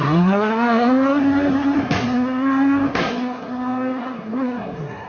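Renault Clio rally car engine pulling hard out of a tight bend. The pitch dips, then climbs and holds, with two sharp cracks about a second apart. The engine then fades as the car drives away.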